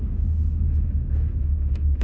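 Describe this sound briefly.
Steady low rumble of a car driving, heard from inside the cabin.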